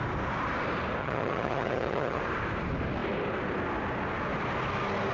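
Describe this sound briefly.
Dense motorway traffic: Scania trucks pulling tank-container trailers, with cars, passing close at speed. The tyres and diesel engines make a steady roar that swells as each vehicle goes by.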